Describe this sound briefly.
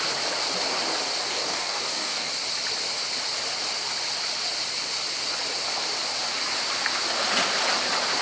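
Sea waves washing in among rocks.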